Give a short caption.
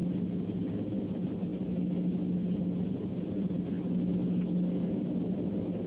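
Steady hum and drone inside an airliner cabin parked on the ground, one constant low tone over an even rumble.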